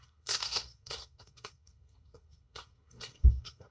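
Biting and chewing into cold boiled blue crab: a crisp crunch of shell about half a second in, then a run of smaller crunches and clicks, and a dull low thump near the end.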